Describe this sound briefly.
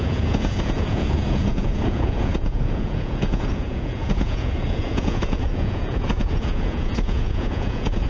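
Double-stack container freight cars rolling past close by: a steady, loud rumble of steel wheels on the rails, with a constant clicking as the wheels cross rail joints.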